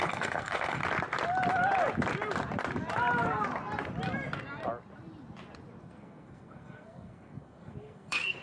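Spectators' voices shouting and talking for the first half, then a quiet lull. Near the end a metal baseball bat strikes a pitched ball once, a sharp ping with a brief ring, on a two-run home run, and spectators start shouting right after.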